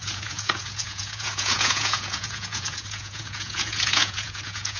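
Dry French onion soup mix shaken from its packet onto a foil-lined baking tray: the packet crinkling and the dry granules pattering onto the foil in small irregular rustles.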